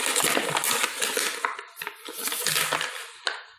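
Paper wrapper of a ream of A4 copy paper being torn open and crinkled: a run of crackling rips that dies down about one and a half seconds in, a second, quieter stretch of rustling, and a sharp click, cutting off abruptly just before the end.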